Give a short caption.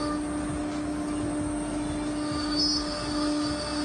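Semac SM-1325R1B CNC router running, its spindle giving a steady whine as it routes a melamine-faced panel.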